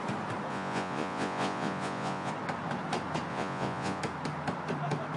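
Cooper's hammer striking the steel hoops of an oak whisky barrel, a fast, even run of metallic blows at about four a second as the hoops are driven tight.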